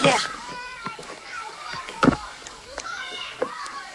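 Children's voices in the background of a schoolyard, with one sharp thump about two seconds in.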